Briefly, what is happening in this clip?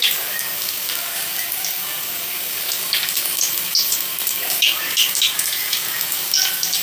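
Batter-coated green chillies (mirchi bhaji) deep-frying in hot oil in an aluminium kadai: a steady sizzle with many sharp crackles and pops.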